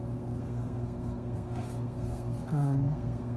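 Fingertips rubbing and brushing across a textured black leather tablet case, over a steady low electrical hum. A short hummed voice sound comes about two and a half seconds in.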